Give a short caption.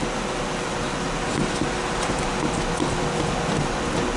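Plastic spatula tapping and scraping against a plastic mixing bowl while pressing bean paste: scattered sharp taps.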